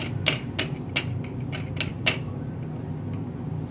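A quick, irregular run of about seven sharp clicks in the first two seconds, then only a steady low hum.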